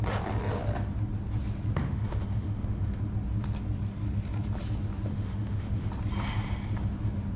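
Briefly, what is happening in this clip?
Motorcycle riding boots being pulled on and fastened: scattered short rustles and zipper-like pulls over a steady low hum.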